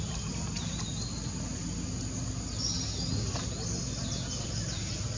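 Outdoor ambience: a steady low rumble with a constant thin high whine, and a cluster of short high chirps about two and a half to three and a half seconds in.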